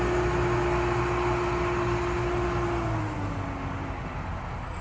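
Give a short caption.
Engine sound of a heavy motor vehicle, dubbed over the toy footage, running steadily.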